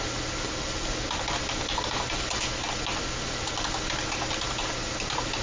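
Typing on a computer keyboard: an uneven run of key clicks starting about a second in and going on to near the end.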